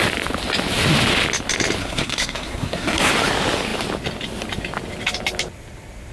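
Rustling with many light clinks and clicks, as of small objects being handled, lasting about six seconds and then stopping abruptly.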